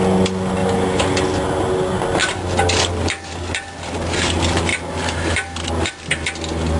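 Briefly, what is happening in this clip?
Socket wrench and extension clicking and clinking against metal while working loose a spark plug, irregular sharp taps throughout. A steady low hum runs underneath.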